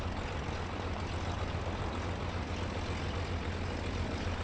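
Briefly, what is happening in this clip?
Propeller-driven piston aircraft engine running steadily with a deep, even drone.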